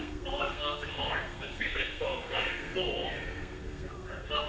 the steve henshaw gold cup 2022 ... 600 group one practice ... dpa 4060s clipped to bag to zoom h5 ... red-flagged then immediate start ...